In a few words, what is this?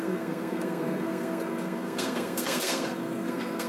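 kitchen utensils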